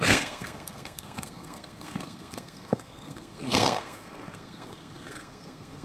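Horses working in an arena, hooves faintly beating on the footing, with two loud, short blowing snorts about three and a half seconds apart.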